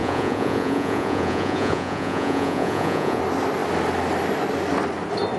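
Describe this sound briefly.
Caterpillar 336E hydraulic excavator's diesel engine and hydraulics running steadily under load while its boom moves.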